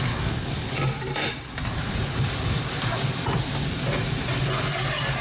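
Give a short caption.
Plastic spatula stirring and scraping sliced beef in a nonstick frying pan, with frequent clacks against the pan over a steady low hum.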